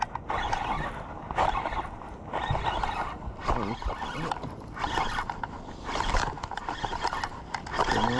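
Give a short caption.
Noise of a hooked smallmouth bass being fought from a small boat: handling knocks and rustling over a steady rush of wind and water, with a few short rising squeaks.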